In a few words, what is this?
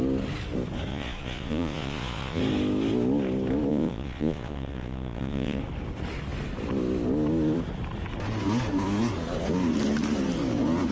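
dirt bike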